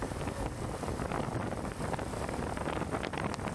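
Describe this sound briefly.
Wind buffeting the microphone on a moving motorcycle: a steady, loud rush with frequent crackles, with engine and road noise underneath.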